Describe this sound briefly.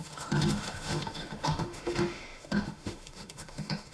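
Irregular small clicks, scrapes and taps of a gloved hand threading and hand-tightening the plastic coupling nut of a braided water supply line onto a toilet tank's fill valve shank.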